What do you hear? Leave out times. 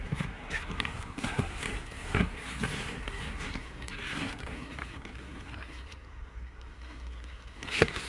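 Cardboard boxes and plastic-wrapped goods being handled and shifted while rummaging through a dumpster: irregular crinkling, rustling and clatter, with a few sharper knocks.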